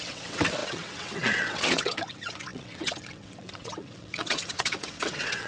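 Water splashing and sloshing in a slushy ice-fishing hole as a hooked bluegill is pulled up through it, mixed with irregular scraping and rustling from the angler's handling.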